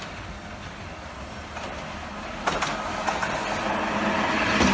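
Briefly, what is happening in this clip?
Hankai Tramway tram approaching, passing close by and running away.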